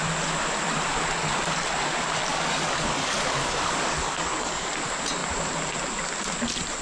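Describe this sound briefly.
Bicycle tyres rolling along a dirt farm trail: a steady crunching haze with scattered small ticks and crackles, under a steady high-pitched tone.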